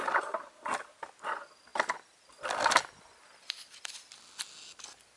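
Hands handling the dial indicator setup on the gear in the vise: about five short scraping rustles in the first three seconds, then several light, sharp clicks.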